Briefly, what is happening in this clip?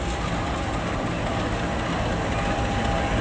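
GE U18C (CC 201 class) diesel-electric locomotive running light, its diesel engine growing steadily louder as it approaches and passes.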